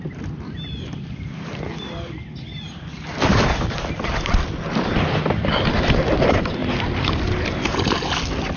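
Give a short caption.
Lake water lapping and splashing against a kayak hull, with scattered knocks and clicks of gear being handled.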